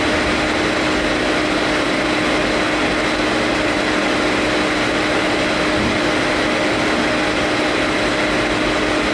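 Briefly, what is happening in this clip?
Steady hum over an even hiss, the sound of a fan or similar small machine running without change.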